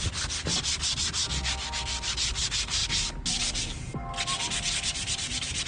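Sandpaper rubbed by hand over old painted wooden dinghy floorboards in quick, even back-and-forth strokes, several a second, with a short pause about three seconds in. The boards are being sanded back ready for new paint.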